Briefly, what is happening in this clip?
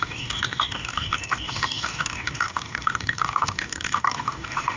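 A thin stream of water pouring off a rusty metal ledge into a shallow pool, a continuous patter of small splashes and trickling.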